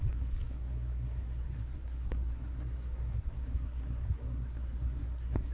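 Steady low electrical hum in the recording, with two sharp single clicks, about two seconds in and again about five and a half seconds in.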